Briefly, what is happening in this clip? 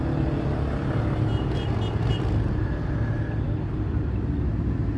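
Motorcycle engines running as motorcycles ride slowly past one after another, over general traffic noise.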